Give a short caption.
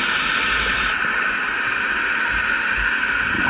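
Underwater sound through a camera housing: a steady hiss.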